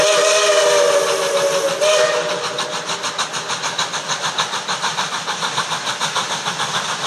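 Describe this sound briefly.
Steam whistles of a narrow-gauge doubleheader steam train sounding long blasts, several notes at once.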